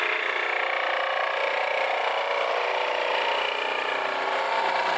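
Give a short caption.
Electric jigsaw running steadily as it cuts through the edge of a plastic tray.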